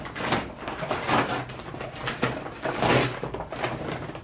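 Brown paper mailer bag being opened and handled by hand: continuous crinkling and rustling of stiff paper, with several sharper crackles.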